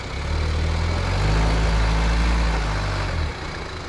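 Jeep Wrangler JL Rubicon's engine running at low revs while crawling along a dirt forest track, a low engine note under a steady hiss. The pitch shifts about one and a half seconds in, and the engine fades out near the end.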